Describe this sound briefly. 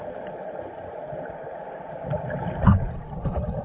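Scuba breathing heard underwater.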